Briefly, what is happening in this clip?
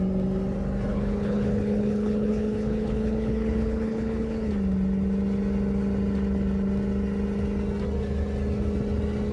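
Pickup truck engine droning steadily as it drives at highway speed, heard inside the cab.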